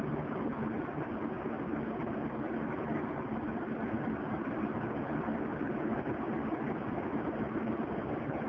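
Steady low mechanical drone with a faint constant hum, like an engine or motor running, unchanging throughout.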